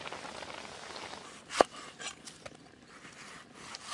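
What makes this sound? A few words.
knife chopping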